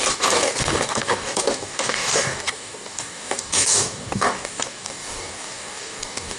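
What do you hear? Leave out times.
Sharp plastic clicks and clatter from a working LEGO brick rifle's mechanism as it is fired and cycled, coming irregularly: single clicks and quick runs of several.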